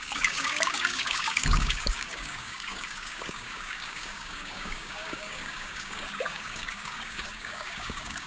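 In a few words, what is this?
stream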